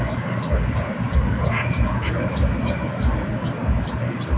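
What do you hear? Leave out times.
A small bird chirping: a long run of short, high notes repeated at an even pace.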